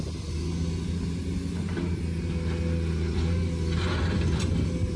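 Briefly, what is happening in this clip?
Komatsu PC210 hydraulic excavator's diesel engine running under load, its note swelling and easing several times as it digs and swings, with a few sharp knocks and scrapes of the steel bucket in dirt and stones.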